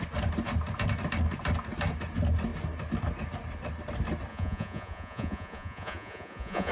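Plastic cable gland nut being screwed down tight by hand on a weatherproof enclosure: irregular small clicks and rubbing of plastic parts over low handling bumps, with a few louder clicks near the end.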